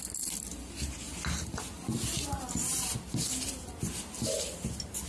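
Hand mixing rice flour and black sesame seeds for murukku dough in a steel bowl: soft rustles of the flour, with a string of light clicks and taps against the bowl.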